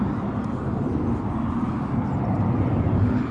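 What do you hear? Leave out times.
A motor vehicle driving past on the adjacent road.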